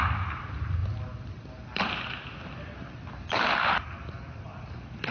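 Baseball fielding practice: four sharp smacks of a ball off a bat and into leather gloves, the third the loudest, each echoing briefly in a large indoor hall.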